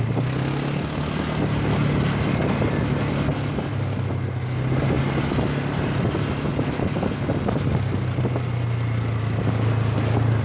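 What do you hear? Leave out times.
Quad bike (ATV) engines running along a dirt trail, the engine note stepping up and down with the throttle. Knocks and rattles from the rough ground run throughout.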